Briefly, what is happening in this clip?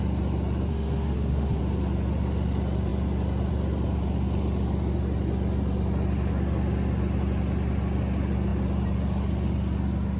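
Rice combine harvester running steadily under load, its engine and threshing gear heard close up from the grain-bagging station.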